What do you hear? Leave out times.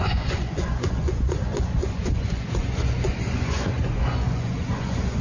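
A cloth towel being wiped and rubbed over a car's rear window glass and painted hatch, with scattered light clicks and knocks from the hand and cloth moving over the surface.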